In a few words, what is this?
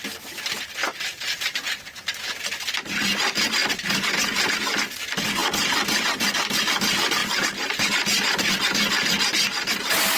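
table saw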